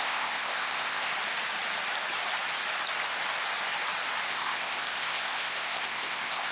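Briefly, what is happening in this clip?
Steady rain falling, an even hiss with an occasional single drop tick.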